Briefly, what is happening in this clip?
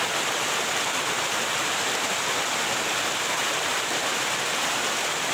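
Small waterfall: water spilling down a stepped rock face in shallow sheets, a steady, close rush and splash that never lets up.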